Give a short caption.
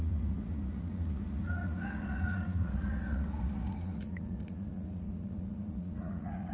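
An insect's steady high-pitched trill.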